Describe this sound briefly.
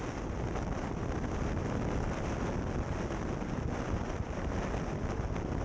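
Wind buffeting the microphone of a camera on a motorcycle at road speed, a steady heavy rumble over the noise of the moving bike.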